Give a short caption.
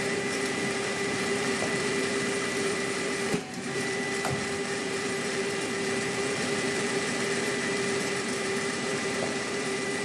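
Cricket bowling machine's spinning wheels whirring steadily.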